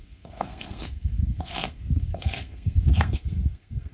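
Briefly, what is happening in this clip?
A small stone scraped against a stone-block wall in short, repeated strokes as letters are scratched into its surface.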